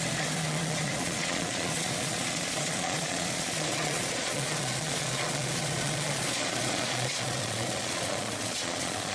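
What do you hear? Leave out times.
Compact articulated loader's diesel engine running steadily under load while its front-mounted hydraulic mower attachment cuts through tall grass and weeds, a constant hum over a dense whir.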